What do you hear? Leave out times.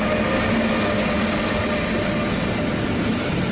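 ÖBB Taurus electric locomotive approaching with a freight train of covered wagons.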